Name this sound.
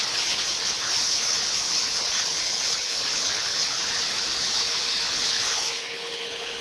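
compressed air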